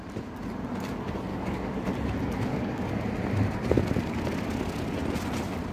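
Street traffic noise, with the steady rumble of a pushchair's wheels rolling over pavement and a few light clicks.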